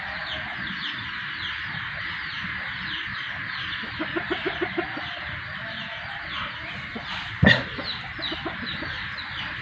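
Chickens in the yard: a steady run of high, falling peeps, several a second, with a short run of about five clucks around the middle. A single sharp knock about seven and a half seconds in.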